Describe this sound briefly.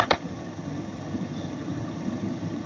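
A few short computer mouse clicks over near silence.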